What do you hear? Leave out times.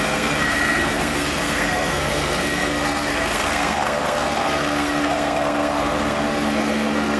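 Eurocopter UH-72A Lakota helicopter in a low hover, its main rotor beating steadily under the high whine of its twin turboshaft engines.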